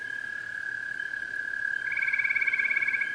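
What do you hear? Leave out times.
Night chorus of frogs.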